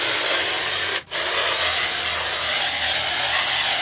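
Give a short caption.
Lawn power equipment running steadily.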